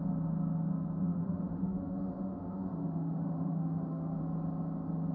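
Paiste planetary gongs ringing in a steady, sustained wash of many overlapping tones, with a strong low hum underneath.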